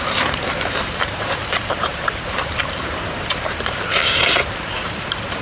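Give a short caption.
Cooked shrimp shells being cracked and peeled apart by hand: a run of sharp crackles and clicks throughout.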